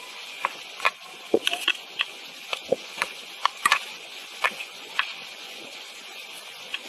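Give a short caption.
Irregular sharp clicks and small taps, a few louder than the rest, from hand work at close range: wires, tools and the circuit board being handled while wires are soldered onto a car stereo's board.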